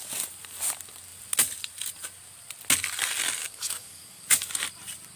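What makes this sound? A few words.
digging spade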